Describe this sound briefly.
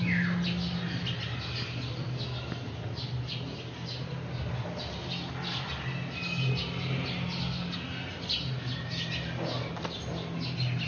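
Many small birds chirping and tweeting in quick, overlapping calls, over a steady low hum.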